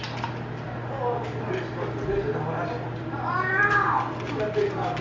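A voice-like call that rises and then falls in pitch, about three seconds in, with fainter bending calls before it, over a steady low hum.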